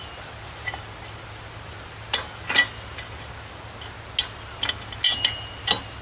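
Sharp metallic clinks of a long pipe wrench on galvanized steel pipe, as the wrench is repositioned and turned on the array frame's horizontal pipe. There are about seven clinks, some with a brief ring, the loudest a little past the middle.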